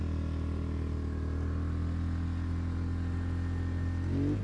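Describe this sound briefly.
850 cc ATV engine working through deep snow, its revs rising and falling several times.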